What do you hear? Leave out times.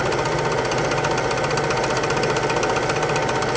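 An 8 mm film projector running: a steady, rapid mechanical clatter over a constant motor hum.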